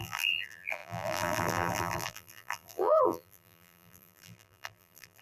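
Breath blown hard into a charcoal jiko to fan it alight, in two long breathy rushes, the second ending about two seconds in. About three seconds in comes one short animal call that rises and falls in pitch, the loudest sound here; after it only faint small ticks.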